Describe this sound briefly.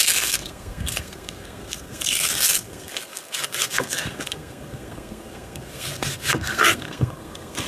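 Dry onion skin being peeled away with a knife: papery crinkling, tearing and blade scraping in short irregular bursts, with a few sharp clicks.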